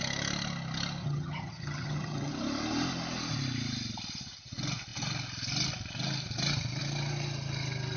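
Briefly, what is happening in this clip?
Honda FourTrax 420 ATV engine revving up and down repeatedly as the quad ploughs through shallow water, with the hiss and splash of spray thrown up by the wheels.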